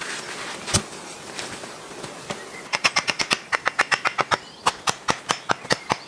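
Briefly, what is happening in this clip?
Hatchet striking a wooden log: a single sharp knock.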